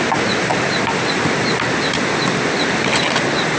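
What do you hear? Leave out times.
Steady hiss of rain, with scattered sharp taps and clicks.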